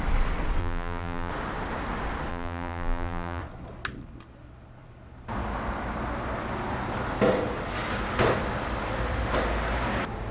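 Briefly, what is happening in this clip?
Water poured from a stainless steel bowl into a divided steel tteokbokki pan, splashing as it fills, and later brown broth streaming into the pan, with a few metal clinks along the way.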